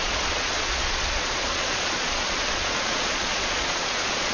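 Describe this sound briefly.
Leke Leke Waterfall pouring: a steady, dense rush of falling water.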